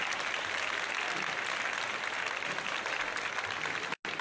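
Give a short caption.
Crowd applauding with dense, continuous clapping.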